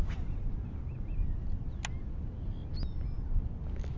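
Steady low wind rumble on the microphone over open water, with a few faint bird calls and a single sharp click about two seconds in.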